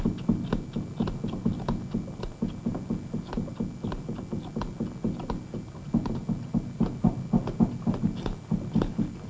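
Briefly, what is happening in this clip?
Hand loom being worked.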